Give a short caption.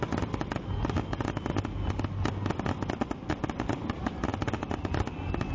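Fireworks grand finale: a dense, unbroken barrage of aerial shells bursting, the bangs and crackles packed closely together and loud.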